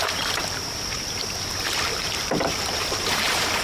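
Water splashing and a few short knocks, the loudest about two and a half seconds in, over a steady high-pitched whine.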